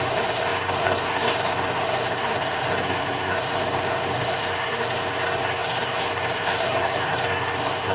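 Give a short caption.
Home-movie film projector running: a steady mechanical whir and clatter over a constant hum.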